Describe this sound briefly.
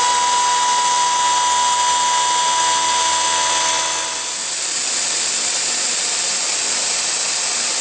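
CNC milling machine cutting holes in a brake rotor's hub. A steady hiss runs throughout.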